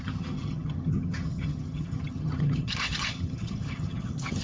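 Eating noises: crunching and chewing with small clicks and clatters, and a denser cluster of crisp crackles about three seconds in. A brief low sound falling in pitch, about a second in, is the loudest moment.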